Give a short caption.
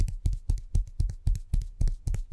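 Close-up scratching on the wooden handle of a plunger with a knitted work glove, in rapid, even strokes.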